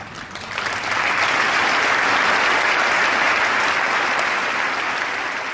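An audience applauding, many people clapping at once: it swells up about half a second in and slowly fades near the end.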